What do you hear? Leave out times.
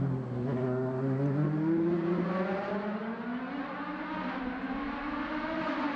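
An LMP2 prototype's Gibson V8 engine running at speed on track.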